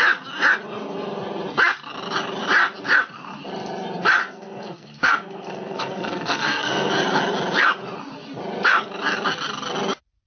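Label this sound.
dog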